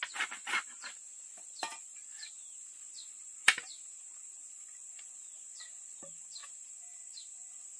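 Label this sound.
knocking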